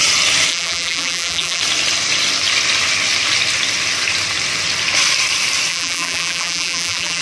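Yogurt-marinated chicken pieces sizzling as they go into a little hot oil in the pan. The sizzle starts suddenly just after the start, holds steady, and rises again about halfway through as more pieces are added.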